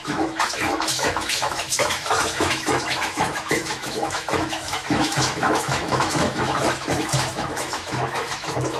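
Bath water splashing and sloshing irregularly in a foamy bathtub with a cat in it.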